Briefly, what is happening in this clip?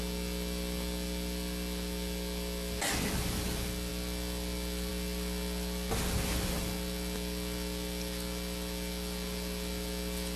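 Steady electrical mains hum in the meeting room's audio feed, with a few brief faint noises scattered through it.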